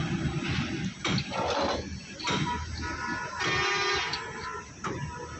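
A brief horn honk about three and a half seconds in, among a scatter of sharp knocks.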